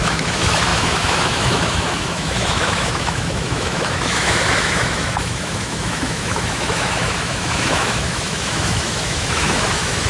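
Wind blowing on the microphone as a steady low rumble, with the soft wash of small lagoon waves lapping at the shore swelling and fading every couple of seconds. There is one small click about halfway through.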